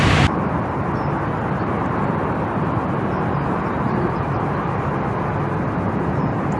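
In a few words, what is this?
jet airliner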